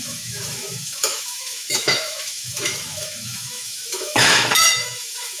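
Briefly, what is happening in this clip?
Meat sizzling on the hot plate of a tabletop raclette grill, a steady hiss.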